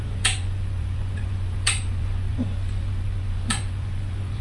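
Three sharp clicks, irregularly spaced about a second and a half apart, from a click-stop control being turned on the illumination head of a Zeiss OPMI Lumera 300 surgical microscope as the aperture or filter setting changes. A steady low hum runs underneath.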